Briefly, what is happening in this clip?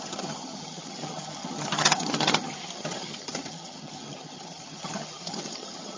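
Running noise of a park trolley ride heard from on board.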